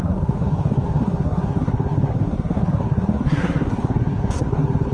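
Motorcycle engine running steadily at highway cruising speed, with a fast, even pulse. There are two short bursts of hiss a little past the middle.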